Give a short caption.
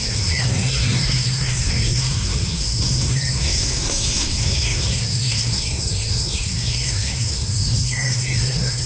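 Morning outdoor ambience: a steady high-pitched insect drone with scattered bird chirps and calls, over a faint steady low hum.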